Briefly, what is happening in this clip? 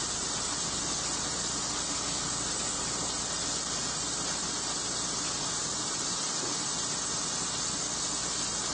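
Kitchen sink faucet running, a steady hiss of water as hands are washed under it.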